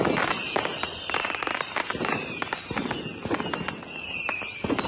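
Fireworks display: a dense run of bangs and crackling from bursting shells, with a high whistle-like tone falling in pitch over and over.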